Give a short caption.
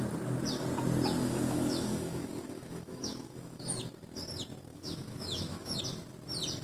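Small birds chirping.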